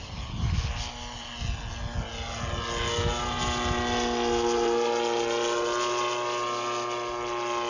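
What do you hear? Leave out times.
Radio-controlled model airplane flying, its motor and propeller droning and rising and falling in pitch as it manoeuvres.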